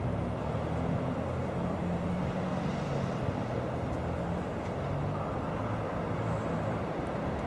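Custom van's engine running steadily as it drives slowly past, a low even engine note with road traffic noise.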